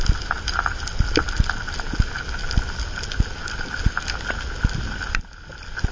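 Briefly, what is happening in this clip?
Underwater sound picked up through a camera housing: a low rumble of water movement with scattered faint clicks and a faint steady high hum.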